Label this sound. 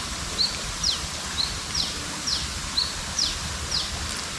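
bird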